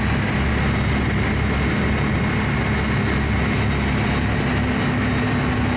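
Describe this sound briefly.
A motor yacht's engines running steadily under way, a continuous low drone mixed with the rush of the churning wake.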